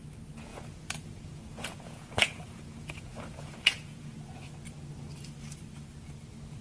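A few short, sharp clicks and snicks of knife work on a bison carcass, the two loudest about two and a half and four seconds in, over a faint low steady hum.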